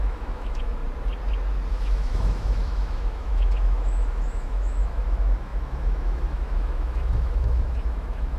all the mornings of the ... - feb 12 2013 tue